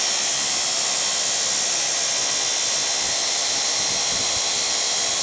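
Steady loud hiss with a faint high whine, even and unbroken.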